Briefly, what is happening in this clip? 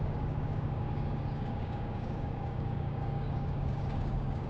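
Mercedes-Benz Citaro C2 Ü Hybrid city bus with Voith automatic gearbox driving, heard on board.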